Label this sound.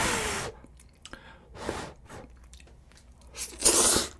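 noodle slurping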